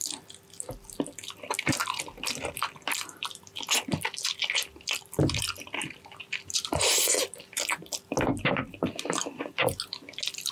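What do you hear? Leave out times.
Close-miked chewing and lip smacking of a person eating soft, gelatinous braised pig's trotters, with many short, irregular mouth clicks throughout.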